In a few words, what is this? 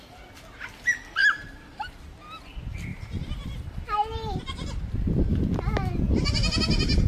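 goat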